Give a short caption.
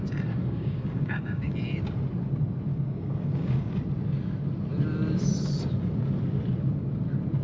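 Steady low hum of an automatic Toyota's engine and tyres heard from inside the cabin while driving, with indistinct voices now and then.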